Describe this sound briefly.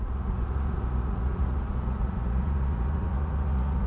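A 1948 GMC Silversides bus under way, heard from the cab: its Detroit Diesel 6-71 two-stroke diesel running steadily under road noise.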